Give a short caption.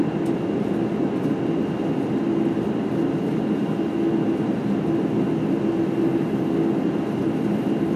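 Cabin noise of a Boeing 747-8i taxiing, heard from inside the cabin: a steady engine hum with a low, even drone.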